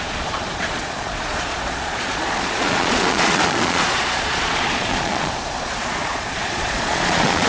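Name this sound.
waves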